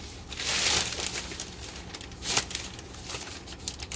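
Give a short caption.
Scattered rustles and small clicks of hands handling plastic pots and potting soil.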